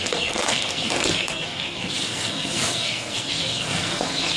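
Plastic shopping bag rustling and crinkling as items are dug out of it, most in the first second and a half, over a steady background of birds chirping.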